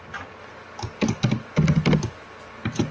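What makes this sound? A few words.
computer keyboard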